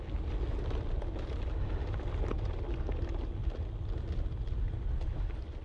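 Wind buffeting the handlebar camera's microphone as a gravel bike rolls along a dry dirt track, a heavy low rumble with small clicks and rattles from the tyres and bike over the rough ground. The sound starts to fade out near the end.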